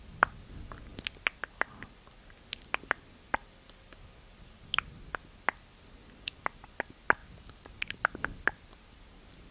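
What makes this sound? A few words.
clicks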